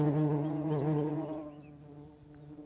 Bumblebees are on the trot ! They work hard in hawthorn.
Bédouès, France, 29 April